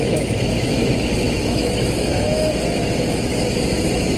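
Steady city street traffic: vehicle engines running, the sound even and heaviest in the low pitches.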